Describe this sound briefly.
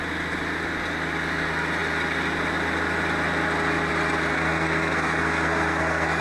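A Rural King RK24 compact tractor's diesel engine runs steadily as it drives past dragging a pine straw rake through leaves and brush.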